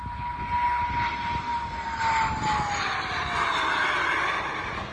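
Jet trainer aircraft making a low pass. Its engine whine holds steady, then drops in pitch about two and a half seconds in as the plane goes by, under a rush of jet noise that swells as it passes.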